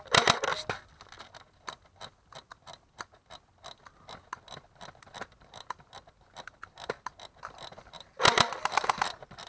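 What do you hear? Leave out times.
Airsoft AK-47 rifle firing on full auto.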